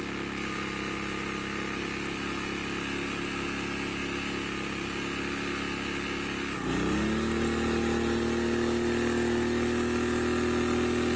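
Sportsman 1000-watt inverter generator running steadily at its low economy-mode speed. About six and a half seconds in, the engine dips for a moment, then speeds up and holds a higher, louder pitch as it takes up the load of the space heater switching on.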